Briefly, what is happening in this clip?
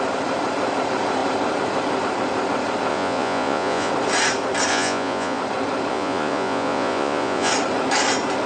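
Hyundai 140LCD-7 tracked excavator's diesel engine running steadily, with a few sharp clanks from the machine as it handles hay bales.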